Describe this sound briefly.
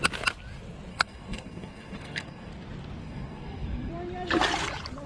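Shallow water sloshing around a largemouth bass held at the bank and released, with a few sharp clicks of handling.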